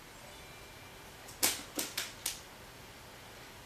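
A toucan splashing in a plastic tub of bath water: four quick splashes within about a second, the first the loudest.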